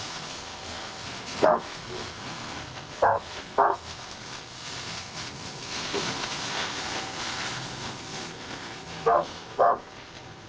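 A dog barking in five short barks: one about one and a half seconds in, a pair a moment later, and another pair near the end. Under the barks runs a steady rustle of dry leaves.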